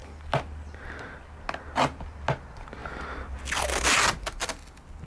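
Masking tape being pulled off the roll, with one loud rip about three and a half seconds in, after a few sharp clicks and crinkles of tape and cardboard as it is handled and pressed down.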